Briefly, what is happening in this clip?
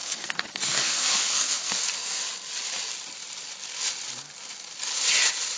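Crinkly silver and gold foil wrapping crumpling and rustling as a hand moves it, in several bursts.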